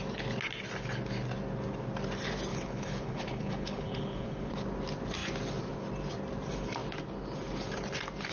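Cardboard packaging handled by hand: scattered light taps, scrapes and rustles as a box sleeve and printed card are moved and pulled out, over a steady low hum.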